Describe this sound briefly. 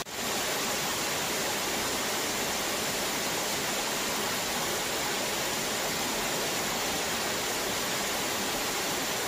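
Waterfall.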